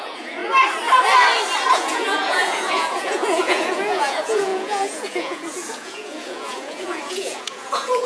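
Audience chatter: many voices talking at once, indistinct, dying down over the second half.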